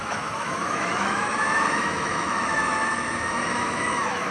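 Garbage truck driving up with its diesel engine running and a whine that rises over the first second or so, holds steady, then falls away near the end.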